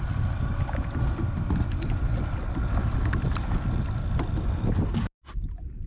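Wind buffeting the microphone over choppy water, with small waves slapping against a plastic kayak hull in short irregular knocks. The sound breaks off abruptly near the end and returns much quieter.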